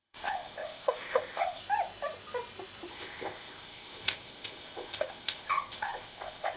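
Two-week-old miniature labradoodle puppies whimpering and squeaking: a quick run of short cries that bend up and down in pitch, thickest in the first two seconds. A few sharp clicks fall in the middle.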